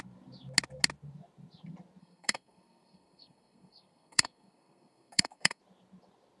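Computer mouse clicking: three double-clicks and two single clicks, over a faint low hum.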